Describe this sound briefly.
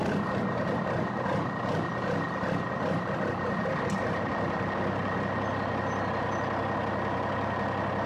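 Truck engine running.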